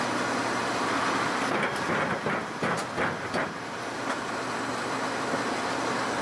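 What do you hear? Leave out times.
Top Tier TT-L20 low-level palletizer running, its roller conveyors and drive motors giving a steady mechanical hum with a steady high tone.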